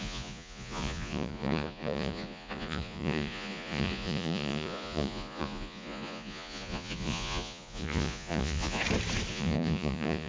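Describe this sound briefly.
Mountain bike rattling and knocking as it rolls down a rough, rocky forest trail, tyres running over stones and dry leaf litter.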